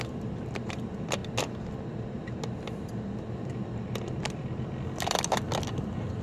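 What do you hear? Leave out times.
Steady low engine and tyre rumble inside a car cabin while driving slowly, with light clicks and rattles several times.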